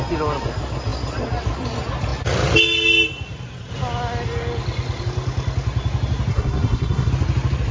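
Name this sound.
motorcycle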